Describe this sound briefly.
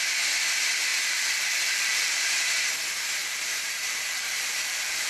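Sawmill band saw blade ripping lengthwise through a teak cant, a loud steady hiss of cutting.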